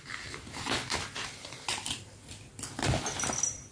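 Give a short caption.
A cat batting and biting at a pom-pom pen on a fabric backpack.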